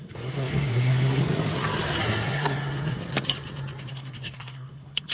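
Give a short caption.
Small wooden pieces clicking and tapping against each other and the work board as they are handled and fitted, with two brief stretches of rushing hiss, over a steady low hum.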